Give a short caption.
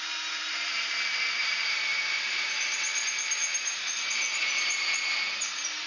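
A cordless drill with a 3/16-inch bit drills a pilot hole up into a ceiling stud.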